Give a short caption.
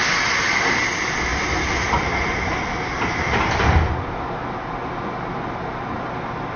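JR West 201 series electric train at a station.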